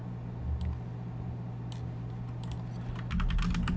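Typing on a computer keyboard: a few scattered clicks, then a quick run of keystrokes a little over three seconds in, the loudest part. A steady low hum runs underneath.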